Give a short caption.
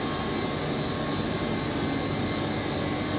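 Trane screw chiller running in a plant room: a steady machine drone with several held whining tones over a constant hiss.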